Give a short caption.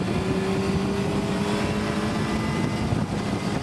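Motorcycle engine running at a steady cruise.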